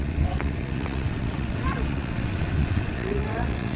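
Low steady rumble of an idling school bus engine, mixed with wind buffeting the microphone.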